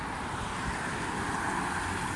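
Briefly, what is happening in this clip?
Road traffic: cars passing one after another, a steady tyre-and-engine noise that swells and fades as each goes by.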